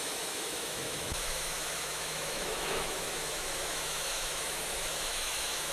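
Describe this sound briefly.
Sun Joe electric pressure washer spraying a jet of water through a 25-degree nozzle onto vinyl siding: a steady, loud hiss of spray with a steady low hum underneath.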